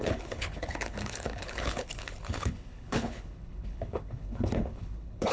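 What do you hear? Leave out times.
Plastic shrink wrap and foil trading-card packs crinkling and tearing as they are handled and pulled open by hand, with many irregular sharp crackles.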